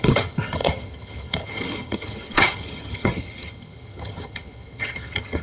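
Plastic Blu-ray and DVD cases and their packaging being moved by hand: a few sharp clacks as cases knock together and are set down, the loudest about two and a half seconds in, with light rustling between them.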